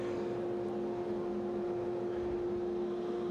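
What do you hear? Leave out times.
A conveyor-fed drum sander runs with a steady hum.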